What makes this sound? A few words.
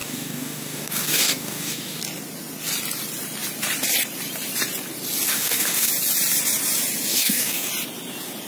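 outdoor ambience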